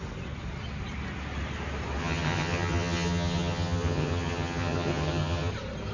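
Low engine rumble of a motor vehicle passing close by, building to its loudest about two and a half to three and a half seconds in and then easing off, over steady outdoor background noise; the sound breaks off for an instant just after the start.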